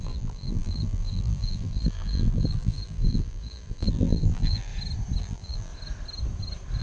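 An insect chirping steadily at one high pitch, about two to three chirps a second, over a louder, irregular low rumble.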